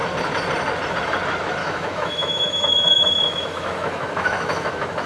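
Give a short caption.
Volvo EC460C crawler excavator travelling on its steel tracks over pavement: diesel engine running under a steady clatter of track links, with scattered clanks and short high squeals.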